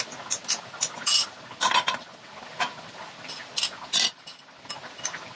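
A spatula and a spoon clinking against a small bowl as curry is scooped into it: a dozen or so sharp, irregular clinks, the loudest about one and a half seconds in and again about four seconds in.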